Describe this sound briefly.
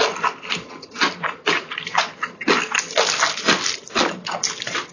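Close-miked wet chewing of a mouthful of spicy bibimbap, a dense run of sharp smacks and clicks.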